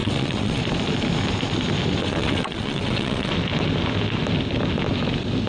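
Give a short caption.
Wind buffeting an action camera's microphone, a steady rumbling rush, with a few sharp clicks and knocks from the camera being handled or jostled.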